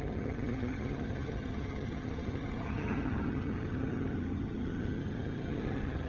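BMW R1250 GS boxer-twin motorcycle engine running under way, its pitch climbing slowly as the bike gathers speed, over a heavy low wind rumble.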